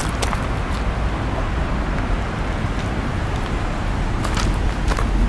Chemin de Plan Montmin, Faverges, France - En chemin
Sur le chemin de plan Montmin au dessus de Vesonne, rencontre. Les pierres du chemin, un hélicoptère de passage et une rencontre.
France métropolitaine, France, 17 July 2021, 17:15